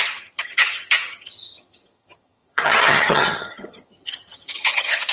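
A hand-twisted salt grinder grinding pink salt over a bowl of slaw in several short gritty bursts, then a louder scraping burst about two and a half seconds in, and a longer spell of steady grinding near the end.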